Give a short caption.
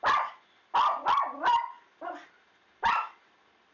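A dog barking again and again, in quick runs of two to four sharp barks with short pauses between the runs.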